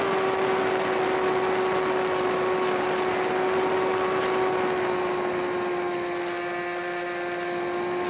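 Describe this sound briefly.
Electric motor and propeller of an Easystar RC plane running with a steady whine over rushing wind, heard close up from under the wing.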